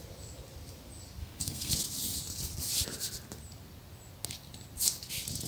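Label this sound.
rustling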